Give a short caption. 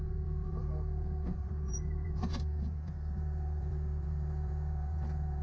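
Diesel engine of a John Deere 329E compact track loader running steadily.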